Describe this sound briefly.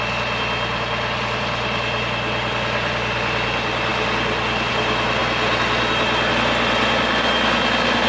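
Farmall 1206 tractor's turbocharged six-cylinder diesel running steadily while pulling an International hay rake.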